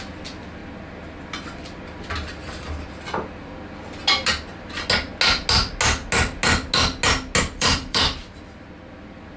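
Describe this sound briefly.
Hammer striking a sheet-metal bracket clamped in a bench vise: a few separate blows.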